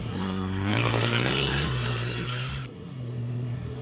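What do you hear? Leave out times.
Dirt bike engines running and revving.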